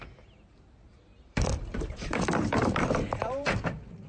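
A basketball with a beer bottle balanced on top dropped for a bounce-launch trick: a sudden loud bang about one and a half seconds in, then a run of clattering knocks mixed with excited voices.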